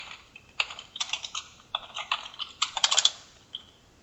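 Computer keyboard typing: irregular keystrokes with a quick flurry about three seconds in, then the typing stops.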